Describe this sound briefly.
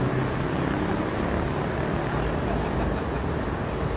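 Steady city street ambience dominated by motor traffic.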